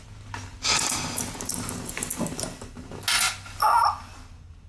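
Soft rustling of clothes and sofa cushions with light clicks and knocks as a person shifts and settles back on a sofa, with two louder brief rustles near the end.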